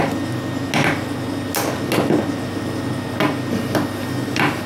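Plastic and acrylic parts of an Eheim Skim Marine 800 protein skimmer clicking and knocking as they are handled and fitted together: a series of sharp, irregular clicks.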